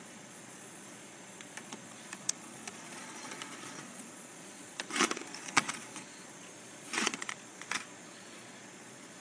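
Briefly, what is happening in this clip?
Handling noise from a Panasonic DVCPRO AJ-LT85 laptop editor.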